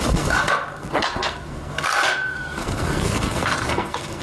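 Metal clanks and clinks as a steel engine hoist is handled, with several sharp knocks, the loudest near the start. A short metallic ring sounds about two seconds in.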